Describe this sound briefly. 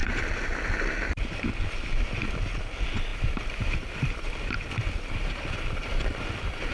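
Fatbike riding over a snow trail: a steady rushing hiss of the fat tyres rolling on snow, with scattered sharp clicks and knocks.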